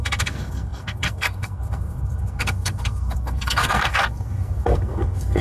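Paintbrush scratching and dabbing thick paint onto sheet-metal seams: a run of small clicks and scrapes, busiest about three and a half seconds in, over a steady low hum.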